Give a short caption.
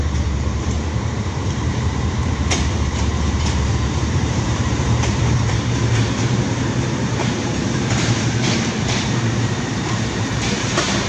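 A GEU-20 diesel-electric locomotive hauling a passenger train into a station: a steady low engine rumble grows louder as it approaches.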